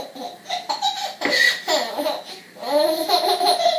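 A baby laughing in repeated high-pitched bursts, in two long bouts with a short break just past the middle.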